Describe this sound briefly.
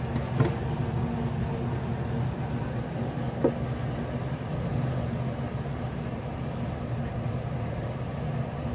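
Steady low mechanical hum, like a motor or fan running.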